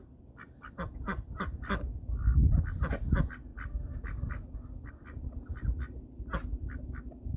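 Domestic ducks quacking in a string of short calls, a few a second, loudest about two and a half seconds in.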